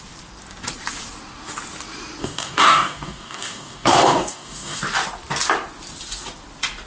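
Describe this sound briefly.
Footsteps crunching over debris and a crumbling floor.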